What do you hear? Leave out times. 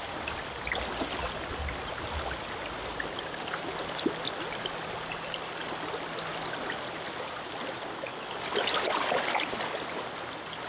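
Shallow river running over a riffle, a steady rushing of water, with louder sloshing swells several times as waders move through the current.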